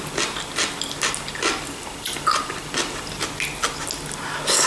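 Eating sounds: a fork scooping stewed zucchini-and-vegetable ragout on a plate, then chewing a mouthful, with a run of short wet mouth clicks and smacks.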